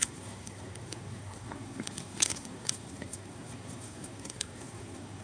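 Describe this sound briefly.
Fingers folding and creasing a tiny foil-backed Lotte Xylitol gum wrapper: small crinkles and sharp little clicks at irregular intervals, over a steady low hum.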